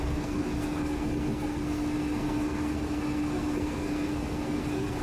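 Yurikamome 7300-series rubber-tyred automated guideway train running steadily, heard from inside the car: an even low rumble with a steady hum.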